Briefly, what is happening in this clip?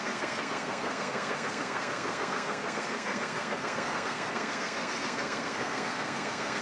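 LNER A3 Pacific 60103 Flying Scotsman, a three-cylinder 4-6-2 steam locomotive, heard from its own footplate while running at speed. It makes a steady, loud rush of wheels on rail, motion and steam that does not let up.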